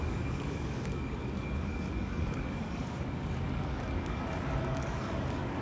Soundscapes > Urban
outside-walking-metro
Outdoor walking ambience with metro, car, and people background noises.
ambiance, ambient, background, metro, walking